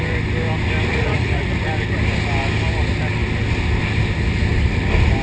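Steady, muffled rumble and water noise of a small boat under way on open sea.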